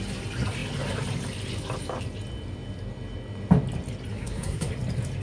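Cold water pouring off cut potato wedges through a plastic colander and splashing into a stainless steel sink as they drain. One sharp knock about three and a half seconds in.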